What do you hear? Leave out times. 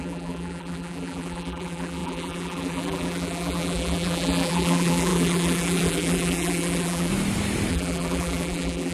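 Road traffic going by.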